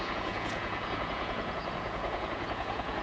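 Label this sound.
helicopter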